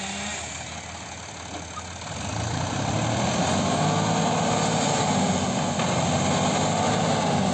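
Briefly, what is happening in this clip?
Diesel tractor engine working, its speed rising and falling again and again as the tractor moves over rough ground.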